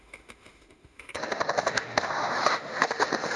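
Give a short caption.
Skateboard: a few faint clicks.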